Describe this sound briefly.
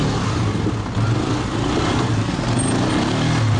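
ATV engines running, a steady low drone that shifts a little in pitch now and then as the machines move.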